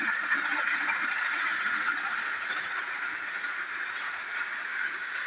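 Battery-powered toy train's small motor and gears whirring steadily as it runs around a plastic track.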